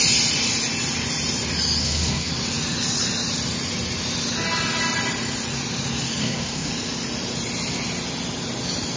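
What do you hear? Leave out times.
Compressed-air gravity-feed spray gun spraying paint onto car door panels.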